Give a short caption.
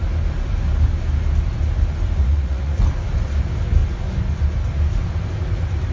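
Scania diesel engine and road noise of an Alexander Dennis Enviro400 MMC double-decker bus, heard inside the passenger cabin. A loud low rumble.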